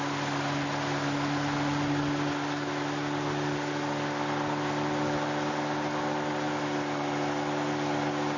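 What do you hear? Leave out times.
Motorboat engine running at a steady towing speed, a constant drone, over the hiss of wake and wind.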